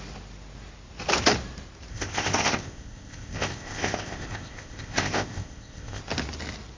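A guinea pig shuffling in wood-shaving bedding: a few short, faint rustles spaced irregularly.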